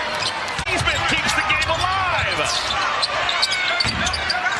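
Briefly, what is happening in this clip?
Arena sound of a live NBA basketball game: crowd noise, sneakers squeaking on the hardwood court and the ball bouncing.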